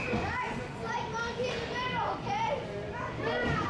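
Children shouting and calling out in a series of high-pitched calls, over the general noise of the rink.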